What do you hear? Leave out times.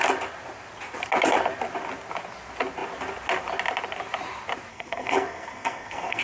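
Hard plastic parts of a stand fan's rotary speed switch and its housing being handled: irregular clicks, taps and knocks.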